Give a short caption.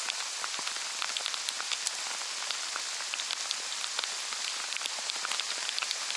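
Heavy rain pouring onto a lake's surface: a steady hiss thick with the ticks of individual drops striking close by.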